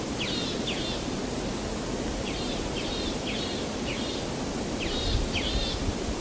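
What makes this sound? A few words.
birds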